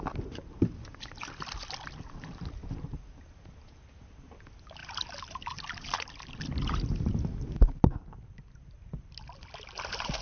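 Lake water splashing and sloshing as a caught largemouth bass is held over the side of an aluminium boat and released, in two spells of splashing. There are a few sharp knocks, the loudest a little past halfway.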